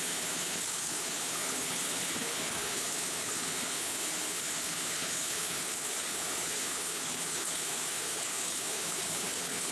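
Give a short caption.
Welding-shop noise: the steady crackling hiss of arc welding over a constant low machine hum.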